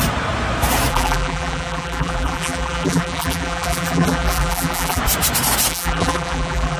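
Paper and craft tools being handled on a work table: light rubbing and scratching, with a scatter of small taps and knocks, the loudest a little past halfway.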